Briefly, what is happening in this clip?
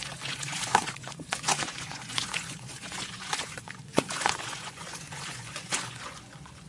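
Hands crumbling and squeezing lumps of red dirt in a basin of muddy water: wet sloshing, squelching and dribbling, with many sharp little crackles as the soaked clumps break apart.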